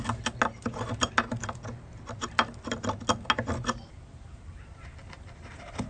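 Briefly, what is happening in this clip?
Steel woodworking chisel driven into a wooden beam by rapid runs of blows, chopping out a mortise.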